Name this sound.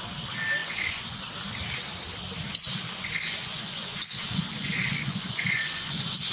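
bird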